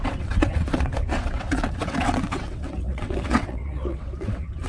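Dogs eating wet food from a shared bowl: lapping and chewing with a rapid, irregular run of small clicks and wet smacks.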